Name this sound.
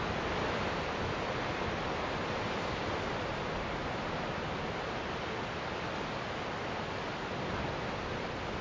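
ocean waves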